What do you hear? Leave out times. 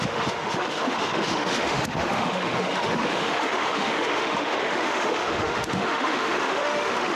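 Steady rush of river water around a drift boat, an even hiss with no tones in it.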